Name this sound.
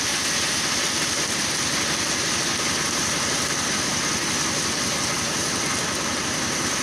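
dump truck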